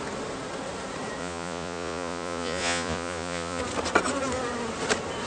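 Honeybees buzzing steadily around an open hive, with a few faint clicks about halfway through and near the end as the upper box, stuck down with propolis, is worked loose.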